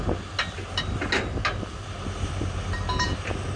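Heavy construction machinery running: a steady low diesel engine drone with several sharp metallic clanks in the first two seconds and a brief high squeal a little after three seconds.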